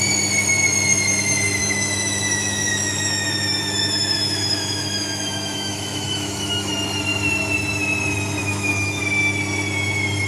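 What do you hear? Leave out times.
AEG Lavamat front-loading washing machine in a spin.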